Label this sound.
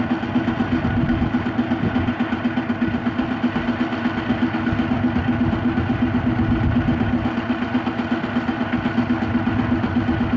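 tractor engine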